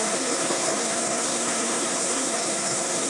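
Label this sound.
machinery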